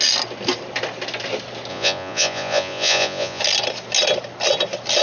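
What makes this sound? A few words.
ratchet wrench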